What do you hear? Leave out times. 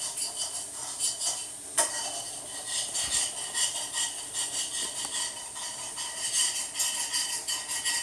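Beyblade spinning top whirring and rattling against the plastic stadium floor, a steady clattering hum.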